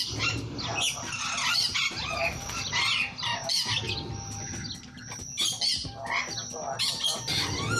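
Amazon parrot squawking over and over, harsh calls that sweep up and down in pitch, with a quieter spell around the middle.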